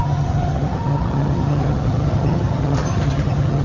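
City bus engine running steadily as it drives, heard from inside the cabin, while an ambulance's two-tone hi-lo siren sounds one last clear low note in the first half second and then trails off faintly into the distance.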